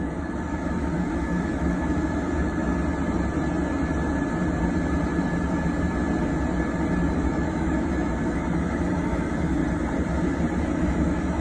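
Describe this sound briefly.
A steady low machine hum and rush.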